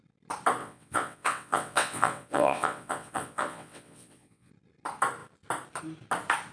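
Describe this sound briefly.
Table tennis ball clicking back and forth off paddles and the table in quick rallies, in several runs of rapid clicks broken by short pauses between points.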